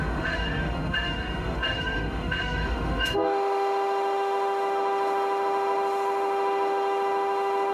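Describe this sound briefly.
Driverless diesel freight locomotive departing: its bell rings over and over.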